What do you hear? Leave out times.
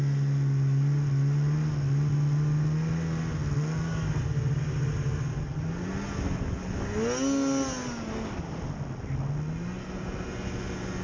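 Snowmobile engine running under way at steady throttle.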